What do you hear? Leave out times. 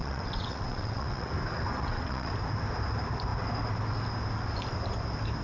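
Night insects, crickets by their sound, trilling in one steady high-pitched tone over a low background rumble, with a few faint clicks.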